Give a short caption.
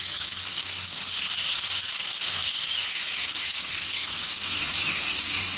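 Tilapia pieces sizzling steadily in hot oil in a pan as more pieces are dropped in one by one, with a steady low hum underneath.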